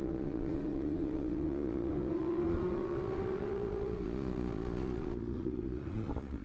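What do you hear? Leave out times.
Sport motorcycle engine running at high revs.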